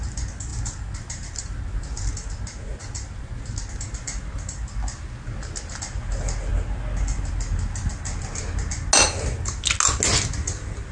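Crushed nuts sprinkled from a spoon onto a bowl of noodles and fried eggs, making faint scattered light ticks. About nine seconds in come three sharp clacks as chopsticks are set down across the ceramic bowl.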